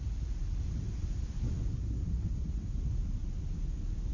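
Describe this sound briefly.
Strong wind buffeting the camera microphone: a loud, steady low rumble.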